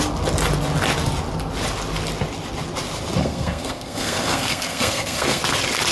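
Plastic wrapping being pulled and torn off a set of paperback books: scattered crinkles and crackles, the sharpest about a second in and a cluster near the end.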